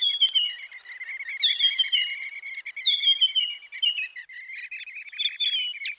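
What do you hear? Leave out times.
High chirping calls over a fast, continuous pulsing trill.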